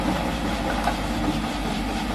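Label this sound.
excavator engine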